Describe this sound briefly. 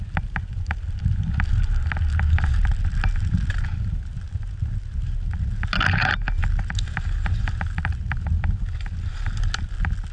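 Skis hissing through deep powder snow, with wind rumbling on a pole-mounted action camera's microphone and scattered clicks and knocks from the camera and pole.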